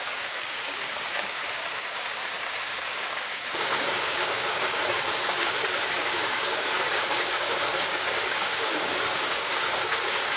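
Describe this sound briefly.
Shallow stream running over pebbles and stones, a steady rushing and babbling.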